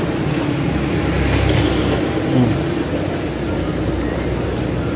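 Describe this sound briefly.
Street traffic noise.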